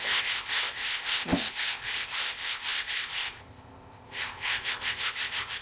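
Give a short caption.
Hand sanding of a laminated RC-plane aileron's bottom edge: quick back-and-forth rasping strokes, paused briefly a few times. The sanding shapes a roughly 45 degree bevel so the aileron can deflect fully down.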